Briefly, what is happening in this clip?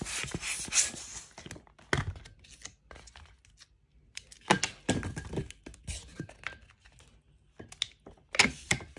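Latex modelling balloons rubbing, creaking and thunking in short bursts as they are handled and twisted.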